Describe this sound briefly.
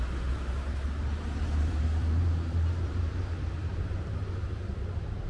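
Street traffic passing.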